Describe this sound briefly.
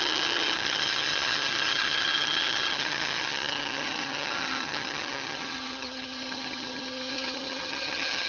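Radical SR3 race car's motorcycle-derived four-cylinder engine at high revs, heard from the open cockpit with a rush of wind. Its pitch climbs slowly and drops back several times with gear changes.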